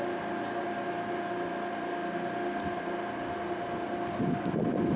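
A steady machine hum holding one pitch. About four seconds in, rough, uneven rumbling noise joins it.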